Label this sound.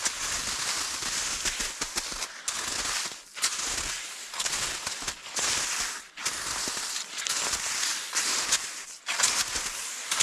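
footsteps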